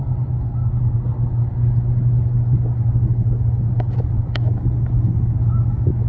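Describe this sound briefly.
Steady low hum of an idling engine, with a few faint, sharp clicks over it.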